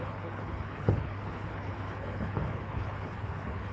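Distant fireworks shells bursting as dull booms, the loudest about a second in and weaker ones later, over a steady low rumble.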